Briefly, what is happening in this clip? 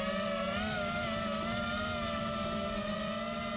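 FPV quadcopter's brushless motors and propellers whining, the pitch rising and dipping with throttle, over rumble of wind on the onboard microphone.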